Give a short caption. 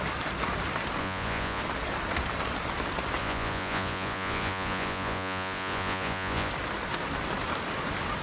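Steady rain falling on dense leafy foliage, an even hiss of drops without a break.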